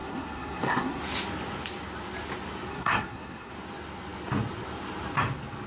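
Scattered light knocks and clicks of handling, about six over a few seconds, as a person moves about and works at a car's front wheel, over a steady background noise.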